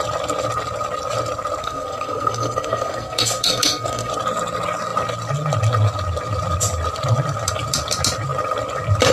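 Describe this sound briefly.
A metal spoon clinks and scrapes in an aluminium pressure cooker while spices are stirred into the dal and pieces of drumstick are dropped in. Scattered knocks.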